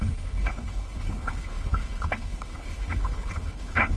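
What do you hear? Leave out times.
Kayak paddling: water dripping and splashing off the paddle blades in many small, irregular splashes, over a steady low rumble of wind on the microphone.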